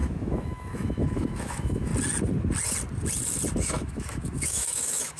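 Small electric RC crawler's motor and drivetrain whirring in short bursts as it climbs rock steps, over the low rumble of wind on the microphone.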